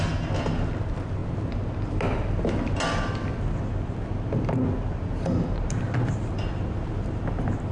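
Scattered clicks and knocks of small plastic and metal parts being handled as a limit switch and its wire connectors are fitted on the aluminium rail of a pneumatic trainer panel, with a few brief rustles between them.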